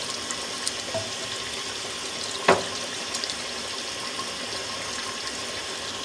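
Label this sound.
simmering curry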